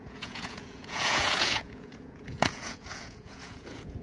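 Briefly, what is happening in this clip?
Asphalt roof shingles being cut with a utility knife and handled into place: scraping and crackling.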